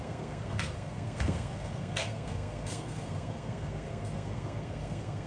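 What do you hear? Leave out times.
Scattered light clicks and taps from tools and a vinyl floor tile being handled and marked on the floor, over a steady low hum.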